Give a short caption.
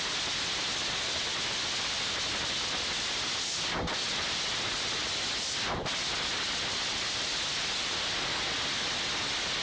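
Supercharged nitro-burning Top Fuel drag racing engine running on a trailer stand, so loud that the recording is overloaded into a steady, distorted static-like noise.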